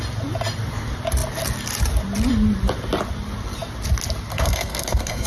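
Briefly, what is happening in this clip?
Scattered light clicks and taps of small plastic toy pieces and packaging being handled.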